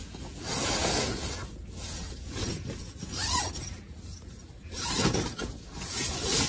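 A zipper pulled in several short strokes, with pauses between them.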